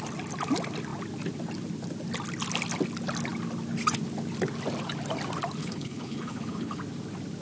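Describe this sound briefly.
A boat engine idling steadily, with light splashing and dripping water as a bluefish is held and stirred in the water alongside the hull.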